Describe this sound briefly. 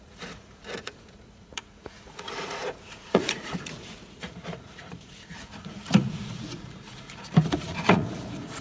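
Gloved hands working on plastic parts in a car engine bay: irregular clicks, knocks and rustling as wiring connectors and a plastic air duct are handled, over a faint steady hum.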